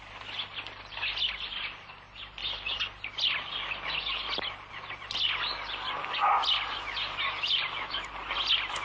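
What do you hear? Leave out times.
Small birds chirping and twittering in a busy, continuous chorus, over a steady low electrical hum.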